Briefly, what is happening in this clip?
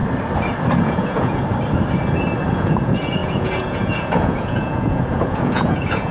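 ChME3 diesel-electric shunting locomotive running as it moves a passenger carriage slowly past, its engine rumbling steadily under high wheel squeal.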